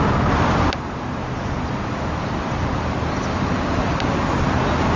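Outdoor background noise with a steady low rumble. It drops suddenly about a second in, and two sharp clicks come, one at that drop and one near the end.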